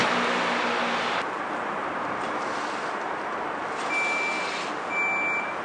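Steady outdoor noise with a low engine hum for the first second and a half. About four seconds in, a vehicle's reversing alarm sounds a single high beep three times, roughly once a second.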